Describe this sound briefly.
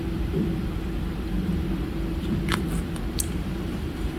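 A few faint, sharp clicks as fingers pull apart a clear 5-HTP capsule and tip out its white powder.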